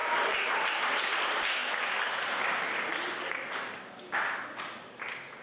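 Audience applauding, dying down over a few seconds to a few scattered last claps.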